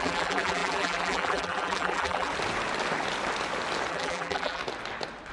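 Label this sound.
applause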